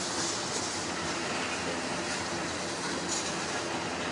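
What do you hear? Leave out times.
Freight train tank cars rolling past at speed, their steel wheels running on the rails in a steady, continuous rumble and clatter.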